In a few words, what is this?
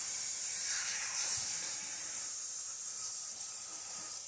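water tap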